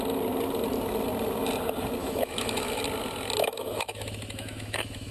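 A truck engine running steadily, a low hum, with a few sharp clicks and knocks in the second half.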